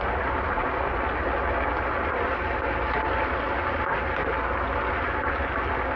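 Chopped onion, tomato and sweet pepper sautéing in oil in a pan, a steady low sizzle, with a few light clicks of a wooden spoon stirring and scraping against the pan.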